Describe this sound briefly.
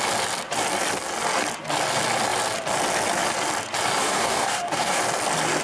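Hand-powered tadpole trike rolling along a paved path.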